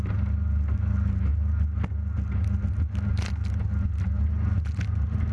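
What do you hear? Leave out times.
Outboard engine of a J-Hydro racing hydroplane running steadily at racing speed, loud and unbroken, heard from on board with the rush of wind and water.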